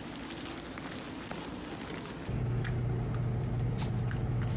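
Light outdoor ambience with scattered soft clicks and taps. About halfway through it gives way abruptly to a steady low machine hum with occasional faint taps.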